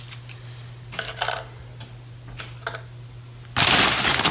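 Small hard pretzels being set down one by one on a waffle iron's metal plate: light taps and clicks, then a louder, brief rustle about four seconds in. A steady low hum runs underneath.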